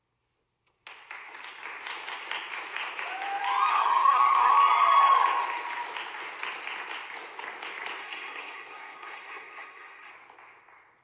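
Audience applauding after a sung piece, starting suddenly about a second in, swelling to a peak with a few voices rising above it in the middle, then dying away before the end.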